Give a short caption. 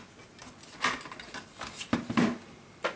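Irregular sharp clicks and light knocks of small plastic and metal parts as a car cassette player is pried and taken apart by hand, about a dozen spread unevenly with quiet gaps between.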